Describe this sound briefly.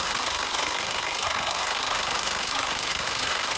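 Mitsubishi 4M40 2.8-litre turbodiesel four-cylinder engine running steadily with its diesel clatter.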